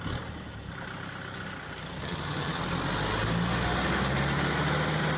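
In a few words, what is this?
tractor engine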